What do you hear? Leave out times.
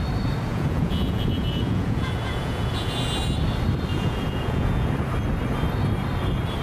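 Boeing 787 Dreamliner's turbofan engines at take-off power.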